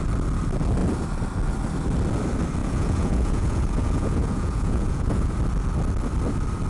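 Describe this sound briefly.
Loud, steady wind buffeting on the microphone, with the single-cylinder engine of a 2016 KLR650 running at freeway speed underneath, a faint steady engine tone.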